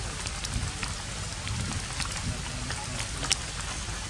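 A steady, even hiss, like light rain or running water, with a few sharp light ticks scattered through it.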